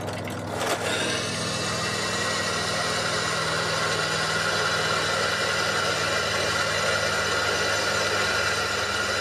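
Bench drill press running, its 6 mm drill bit cutting into metal through a reamed hole to spot and drill the hole position. It is a steady motor hum with a whining cutting noise that starts about half a second in.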